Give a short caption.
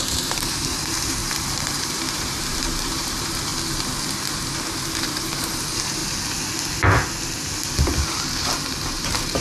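Chopped broccoli sizzling in a non-stick pot while a spoon stirs it, scraping and tapping against the pot.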